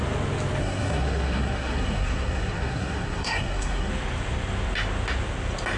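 Spoons clinking against ceramic plates and bowls as people eat: a handful of short, sharp clinks from about halfway through, over a steady low rumble.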